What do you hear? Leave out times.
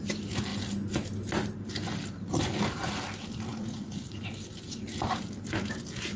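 Spatula stirring and folding freshly cooked sushi rice in a pot, seasoning it with rice vinegar: irregular scrapes and taps of the spatula against the pot, with soft squishing of the sticky rice.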